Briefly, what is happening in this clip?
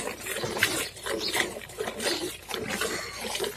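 Hand-milking a cow into a steel bucket.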